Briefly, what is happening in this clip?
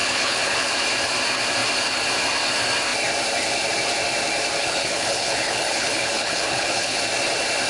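DN Solutions SMX 3100ST lathe drilling 6Al-4V titanium with a 2-inch Kennametal DFSP indexable drill under flood coolant: a steady machining whine over the hiss of spraying coolant.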